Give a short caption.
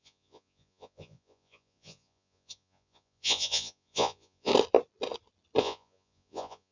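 Close-miked chewing of crunchy food.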